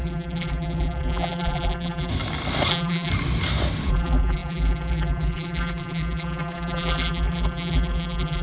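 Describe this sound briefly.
Electric motor and gears of an Axial SCX10 RC rock crawler running under load with a faint high whine as it climbs over concrete blocks. Scattered knocks of tyres and chassis on the concrete.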